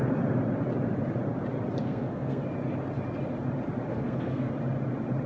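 Steady low rumble and hum of an underground railway station, easing slightly in level over the first couple of seconds, with a couple of faint ticks about two seconds in.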